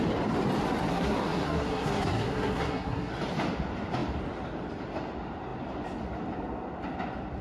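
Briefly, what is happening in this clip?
R46 subway train pulling out of the station.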